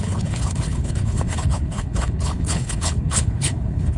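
Fingers scratching and rubbing on a squash leaf to scrape off squash bug eggs: a quick run of crisp scratching clicks over a steady low rumble.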